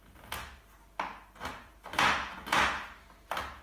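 Knife chopping dark chocolate into coarse pieces on a cutting board: about seven sharp knocks of the blade against the board at uneven spacing, the two loudest a little past two seconds in.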